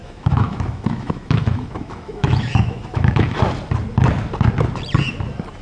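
Basketball being dribbled on an outdoor hard court: a string of sharp, uneven bounces, roughly one to two a second.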